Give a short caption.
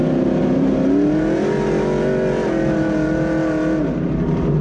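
Dirt-track super stock race truck's engine heard from inside the cab, revving up and falling back over and over as the throttle is lifted and reapplied.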